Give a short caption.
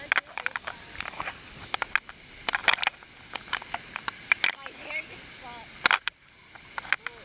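Water slapping and splashing against a GoPro's waterproof housing held at the surface of a swimming pool below a waterfall: a rapid, irregular run of sharp clicks and taps over the steady rush of the falls.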